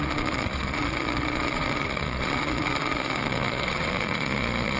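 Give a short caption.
Ducati 1199 Panigale's V-twin on track at speed, under heavy wind rush.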